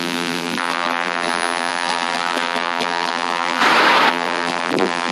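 Steady rush of road traffic noise that starts abruptly under a second in, with a couple of light knocks about five seconds in.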